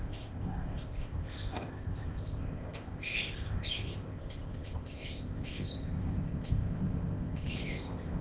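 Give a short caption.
Lovebirds giving short, shrill chirps and squawks at irregular intervals.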